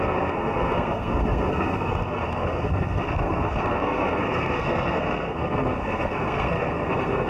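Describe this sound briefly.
Strong wind blowing across the microphone: a loud, steady rush with irregular low buffeting gusts, over the wash of choppy waves.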